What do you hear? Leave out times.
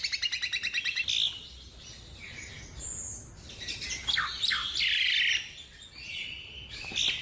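Common myna singing: a varied run of chattering, squawky and whistled notes, broken by several rapid trains of repeated notes and short pauses.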